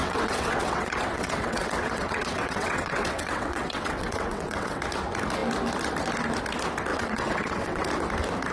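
Audience applauding: dense, steady clapping with voices mixed in.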